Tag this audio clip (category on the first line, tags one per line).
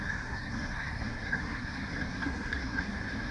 Soundscapes > Nature
natural-soundscape
data-to-sound
raspberry-pi
weather-data
field-recording
soundscape
Dendrophone
modified-soundscape
sound-installation
alice-holt-forest
nature
phenological-recording
artistic-intervention